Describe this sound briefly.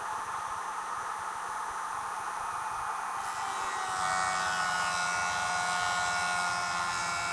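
Jooltool sharpening system's electric motor running steadily with the abrasive disc at work, a hum of several steady tones over a high hiss.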